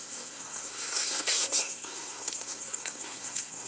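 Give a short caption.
Close-up eating by hand: wet chewing, lip smacks and sharp little clicks, with short noisy bursts as mouthfuls go in. Under it runs a steady, high-pitched, finely pulsing insect trill.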